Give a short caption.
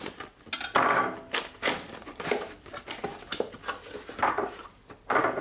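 A cardboard box being opened and unpacked by hand: flaps and packing handled with irregular rustling, crinkling and small clicks, and paper manuals shuffled.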